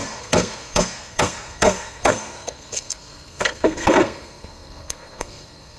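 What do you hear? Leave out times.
Hammer driving a nail down through a pine 2x4 into a wooden leg.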